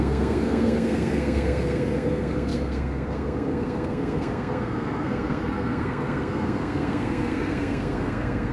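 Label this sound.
road traffic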